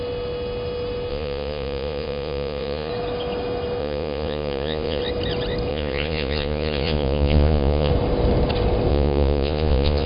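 Birds calling in quick bursts of short, high chirps from about three and a half seconds in and again near the end, over a steady electrical hum; a low rumble swells about seven and a half seconds in.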